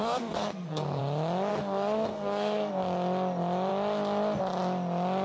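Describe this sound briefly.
Mazda RX-7's engine revved hard during a tyre-smoking burnout.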